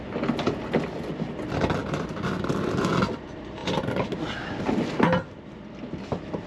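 A Scania truck's propshaft being slid out from under the truck: metal scraping and clattering, with a sharp clank about five seconds in.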